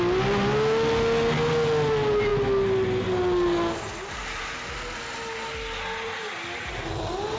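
Drag car's engine held at high revs during a burnout, rear tyres spinning; the pitch rises, then sags slowly. About three and a half seconds in it drops to a quieter stretch of engine sound, which climbs in pitch again near the end and holds.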